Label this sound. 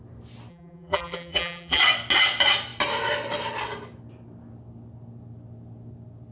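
spoon and plate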